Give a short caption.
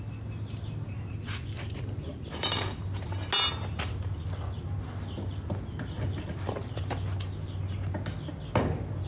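Intermittent handling clatter: short knocks, clinks and rustles in a few clusters.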